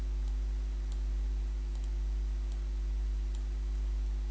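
Steady low electrical mains hum picked up by the recording microphone, with a few faint clicks scattered through it.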